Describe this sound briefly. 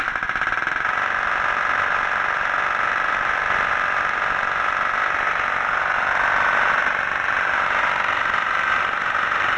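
Winsun 186F 13 hp single-cylinder air-cooled diesel engine (456 cc) running steadily at half throttle, having just started on its electric starter.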